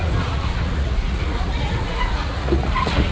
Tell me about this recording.
Walking in the market district, Traffic sound, Street vendors selling sounds